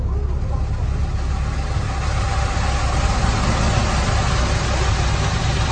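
Automatic car wash machine spraying water over the car, heard from inside the cabin as a hiss that grows louder about one and a half seconds in, over a low steady hum.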